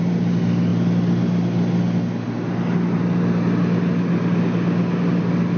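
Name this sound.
aircraft engine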